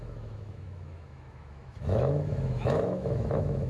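1998 Ford F-150 V8 running through shorty headers and a Y-pipe into straight-piped duals with quad tips: idling, then from about two seconds in, three quick throttle blips, each rising and falling in pitch.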